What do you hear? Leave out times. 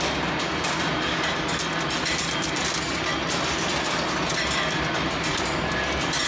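Steel balls clattering out of a steel ball quenching machine's turning drum into a steel discharge chute: many irregular sharp metallic clacks over the machine's steady low running hum.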